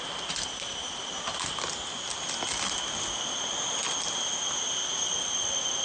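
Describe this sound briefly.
Rainforest insects calling in a steady, unbroken high-pitched chorus.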